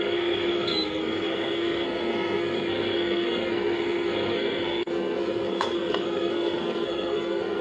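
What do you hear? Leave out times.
Induction cooktop set at 1300 W heating a wok of water.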